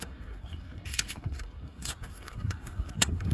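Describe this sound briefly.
Scattered sharp clicks and light rattles of plastic dashboard trim and a car's centre-console control panel being handled and lifted out of the dash.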